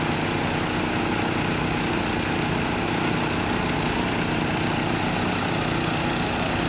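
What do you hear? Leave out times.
A motor engine running steadily at idle, an even drone that does not change.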